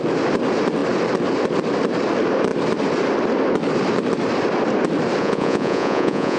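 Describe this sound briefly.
Aerial fireworks going off in a loud, unbroken barrage.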